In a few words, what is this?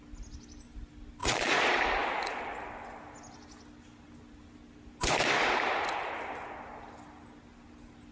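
revolver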